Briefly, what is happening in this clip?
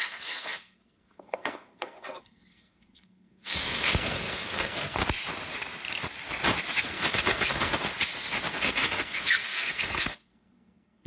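Can of compressed air blowing loose debris out of the checkering of wooden revolver grips.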